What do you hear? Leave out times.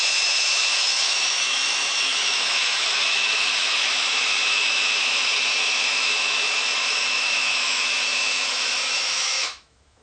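Electric drill spinning a bronze bore brush on a cleaning rod inside the barrel of a Lee-Enfield No4 Mk1 rifle, scrubbing out softened fouling.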